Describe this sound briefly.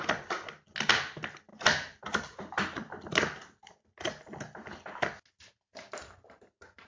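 Pit bull chewing a bully stick, a dried bull pizzle chew.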